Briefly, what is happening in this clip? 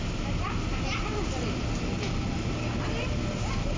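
Steady low rumble of a KAI Commuter electric train running, heard from inside the carriage.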